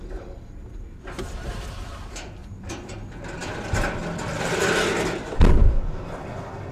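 Heavy pressure-treated wooden posts scraping and knocking as they are shoved into an SUV's cargo area, heard from inside the cabin. About two-thirds in, the rear liftgate slams shut with one loud bang, the loudest sound.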